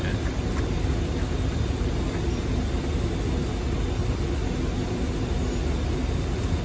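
Steady low mechanical rumble with a faint hum of running air-handling and ventilation machinery, continuous and unchanging.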